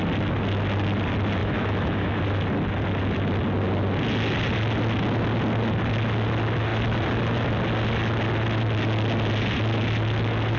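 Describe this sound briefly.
Electric motor and propeller of a Dynam Super Cub RC model plane in flight, heard from on board: a steady low drone over a loud rush of air.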